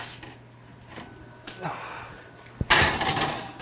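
Oven door and a metal baking sheet being handled: quiet shuffling, then a sharp metal knock about three seconds in, followed by about a second of scraping clatter as the sheet goes into the oven under the leaking springform pan.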